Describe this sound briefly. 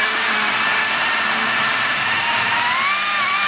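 Makita 40-volt cordless top-handle chainsaw cutting through a log. The motor's pitch rises as the chain breaks through.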